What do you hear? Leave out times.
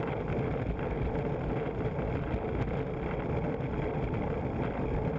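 Large urethane skateboard wheels rolling over rough pavement, a loud steady rumble picked up by a camera mounted on the board itself.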